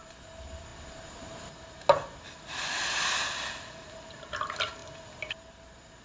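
Kitchen food-preparation handling sounds: a sharp knock about two seconds in, then about a second of hissing noise, then a few light clicks.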